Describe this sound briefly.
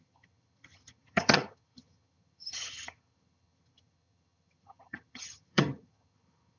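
Craft handling noises as fingers press paper pieces onto a canvas: scattered light clicks and two louder brief knocks.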